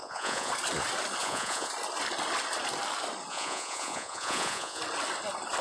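Milkfish crowded in a harvest net at the pond's edge, thrashing and splashing: a dense, continuous churning of water.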